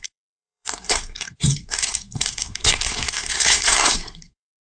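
Foil wrapper of a Prizm football card pack being pulled open by hand, crinkling and crackling in a run of rustles. It starts about a second in, is loudest just past the middle, and stops shortly before the end.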